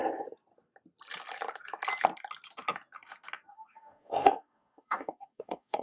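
Water and pasta poured from a tiny aluminium pot into a small plastic colander over a miniature metal sink, with a spell of splashing followed by sharp knocks of the pot and the colander's plastic lid.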